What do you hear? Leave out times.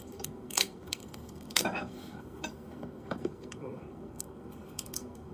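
Crab-leg and shrimp shells cracking and crunching as they are pulled apart by hand, with chewing: a scatter of sharp cracks.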